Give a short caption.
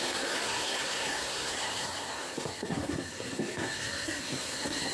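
16mm-scale live-steam model of a Single Fairlie locomotive, with an oscillating-cylinder steam engine, running with its coaches: a steady steam hiss.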